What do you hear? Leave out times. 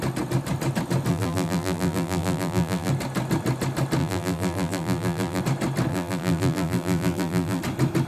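CNY E960 computerized embroidery machine stitching a design at a fast, steady rhythm. This is a test stitch-out after the machine was repaired for jamming.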